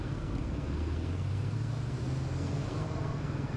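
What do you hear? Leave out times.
Road traffic.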